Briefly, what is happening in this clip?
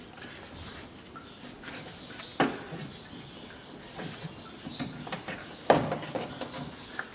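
Scattered clicks and knocks of gloved hands working in an engine bay, a rubber hose and its plastic fittings being worked loose and pulled off.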